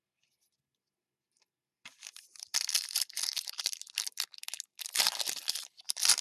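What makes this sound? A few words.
foil wrapper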